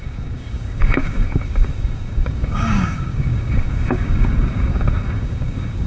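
Wind rumbling on the microphone, with sharp clicks from the baitcasting rod and reel being handled: one about a second in, the loudest, a short rattle near the middle, and another click a little later.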